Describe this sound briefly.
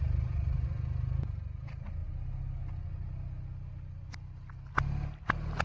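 Car engine idling steadily under sharp pops of water balloons bursting under the tyre.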